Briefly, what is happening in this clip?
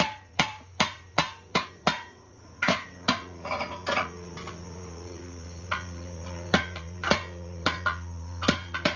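Hammer striking the steel muffler of a lawn tractor to bend the metal in: a single knock.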